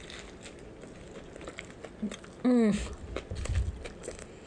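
A person chewing a mouthful of cheeseburger, with soft wet mouth clicks and smacks. About two and a half seconds in comes a short closed-mouth hum that falls in pitch, the loudest sound here.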